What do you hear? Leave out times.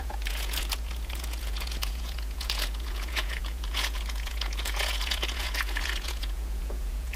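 Clear plastic packaging bags crinkling and rustling as they are handled, in irregular bursts, with a few sharp clicks and knocks from parts being picked up.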